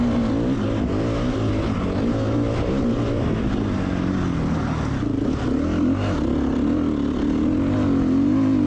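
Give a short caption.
Motocross bike engine being ridden hard, its revs rising and falling again and again, heard close up through an onboard GoPro camera.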